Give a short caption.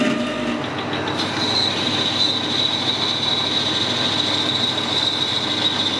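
Metal lathe running while a boring bar cuts the bore of an aluminium disc.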